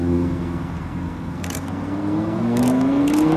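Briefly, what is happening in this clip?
A car engine accelerating away.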